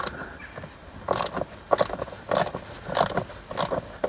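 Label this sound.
ratchet screwdriver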